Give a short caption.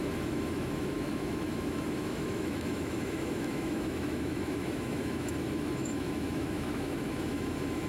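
Steady cabin noise of a Boeing 757-300 airliner on final approach, heard inside the cabin over the wing: jet engine hum and airflow.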